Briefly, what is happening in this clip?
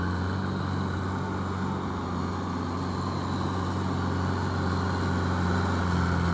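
Kubota M6240SU tractor's diesel engine running under load while it tills a flooded paddy field, its pitch wavering slightly as the load changes.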